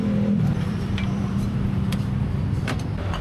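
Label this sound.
street traffic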